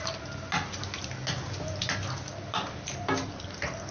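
Wooden spatula stirring drumstick pieces through a watery tomato-onion gravy in a pot. It gives about six soft knocks against the pot and the pieces, spaced about half a second to a second apart, over a faint simmering hiss.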